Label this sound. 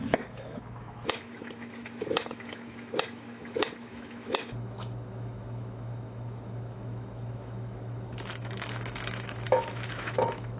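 frying pan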